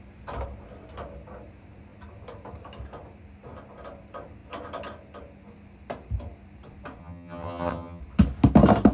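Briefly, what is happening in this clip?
A metal hand tool clicking and knocking against copper refrigerant tubing and fittings at a furnace's evaporator coil, in irregular short strokes.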